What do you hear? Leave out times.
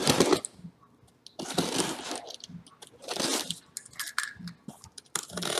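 Box cutter slicing through packing tape and cardboard on a shipping box, in four or five rasping strokes.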